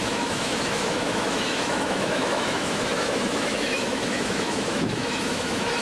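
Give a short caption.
Double-stack container train rolling past close by: steady loud rumble and clatter of steel wheels on the rails, with sharp knocks at irregular intervals and faint high wheel squeals now and then.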